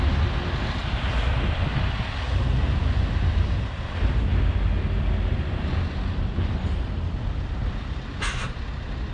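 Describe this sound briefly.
Scania S650's V8 diesel lorry on the move, a steady low engine and road rumble picked up by a microphone outside on the trailer side.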